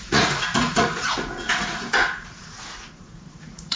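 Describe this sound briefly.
Small tools and parts clattering as they are handled.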